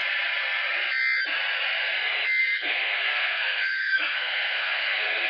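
Weather radio receiver hissing with static, broken three times, about a second and a quarter apart, by short bursts of warbling two-tone data. This is typical of the SAME end-of-message code that closes an EAS Required Weekly Test.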